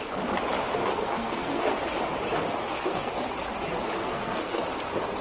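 Sea water washing and lapping among concrete tetrapods: a steady rushing, with a few brief sharper splashes.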